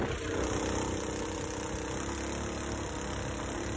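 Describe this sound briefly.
Predator 212 single-cylinder four-stroke engine of a longtail mud motor, fitted with an aftermarket exhaust, running hard under load as it drives a 7-inch weedless surface-drive prop, with the rush of the prop's spray.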